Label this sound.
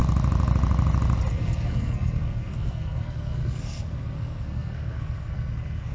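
motorcycle engine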